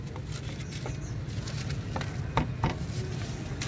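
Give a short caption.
A cleaver chops braised pork offal on a round wooden chopping block.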